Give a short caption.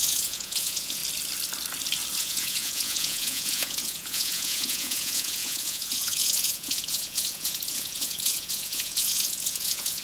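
Kitchen faucet running, its stream splashing into a sink and over steel lantern parts being rinsed by hand.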